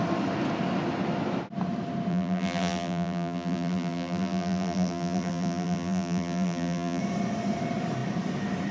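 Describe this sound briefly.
Translohr rubber-tyred tram running past and pulling in at a stop.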